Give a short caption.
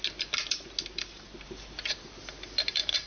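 Irregular small metallic clicks and ticks of screws and a screwdriver as the cover screws are fitted and tightened on a water pump's housing. Some come in quick clusters of ticks, and a few single clicks stand out louder.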